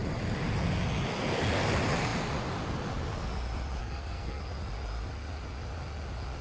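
Engine of farm machinery running steadily out of sight, a low rumble that slowly fades.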